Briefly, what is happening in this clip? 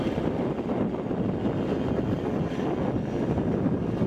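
1980 Puch Maxi moped's 49cc single-cylinder two-stroke engine running steadily under way, mixed with wind rush.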